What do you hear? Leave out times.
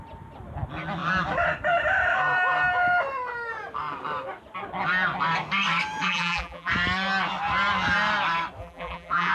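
African geese honking loudly in a flock, long overlapping calls over one another.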